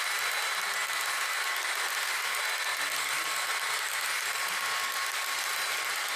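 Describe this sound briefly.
Model freight train running past on sectional track: a steady whirring rattle of wheels on the rails and the locomotives' motors.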